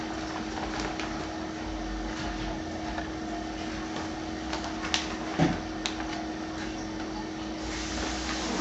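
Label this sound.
room tone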